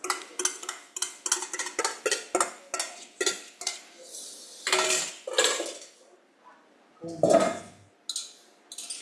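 Metal spoon scraping and tapping against a stainless steel mixing bowl, about three clinks a second, as sauce is scraped out of it. A few louder clatters of kitchenware follow, and a steady hiss comes in near the end.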